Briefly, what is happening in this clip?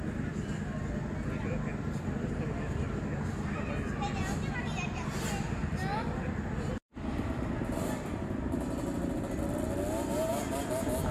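Town street ambience.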